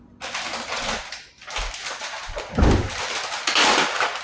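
Plastic bag of shredded cheese crinkling as it is handled and pulled open, in repeated stretches, with a dull bump about two and a half seconds in.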